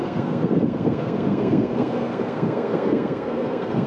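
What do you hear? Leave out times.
Local electric commuter train on the JR Utsunomiya Line passing at speed: a steady rumble with the clatter of its wheels on the rails, and a faint thin whine running over it.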